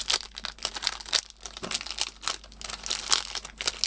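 Clear plastic wrapping crinkling and crackling in irregular bursts as it is picked and pulled off a new speed cube.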